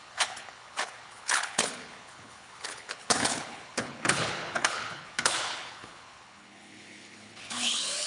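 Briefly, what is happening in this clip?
Hard plastic clicks, knocks and short scrapes as a DeWalt plastic case is handled and fitted against a Makita plastic tool case holding drills. The sounds are irregular.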